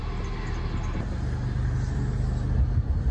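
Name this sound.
wind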